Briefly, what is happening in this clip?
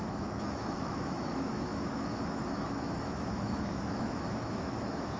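Steady outdoor background noise, a low even rumble.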